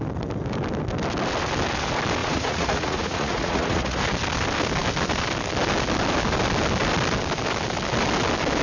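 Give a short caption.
Heavy wind noise rushing over the microphone of a phone held out from a moving motorcycle, a loud steady rush.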